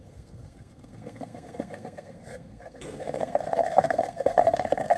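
Sand and gritty weighting filler pouring and rattling out of a flattened brass oil-lamp base as it is tipped. The dense gritty crackle builds from about a second in and is loudest near the end.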